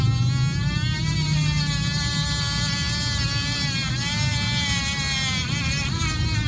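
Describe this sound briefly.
Small battery-powered DC motor spinning a carburettor float needle in its seat, lapping it with incense-ash-and-petrol paste to cure a fuel overflow leak. Its whine wavers up and down in pitch as the load on the needle changes.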